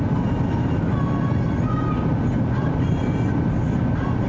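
Boeing 767-300ER jet engines and rushing airflow heard from inside the cabin: a loud, steady, deep noise on final approach before touchdown.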